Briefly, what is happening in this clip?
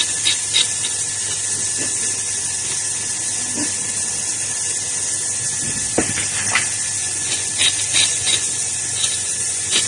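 Kitchen knife cutting through a vegetable held in the hand.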